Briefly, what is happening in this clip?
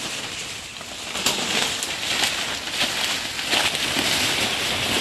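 Palm fronds and leafy undergrowth rustling loudly in repeated surges as they are pulled and handled.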